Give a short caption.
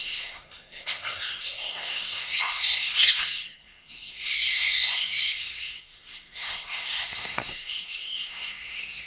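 Sun conures squawking: harsh, shrill screeches in repeated bouts, with short lulls now and then.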